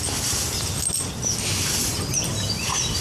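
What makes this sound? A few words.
dog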